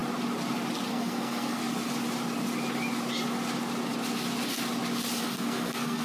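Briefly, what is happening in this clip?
A steady machine hum runs throughout. Over it come faint rustles and a few short, faint squeaks from Cavalier King Charles spaniel puppies playing in shredded-paper bedding.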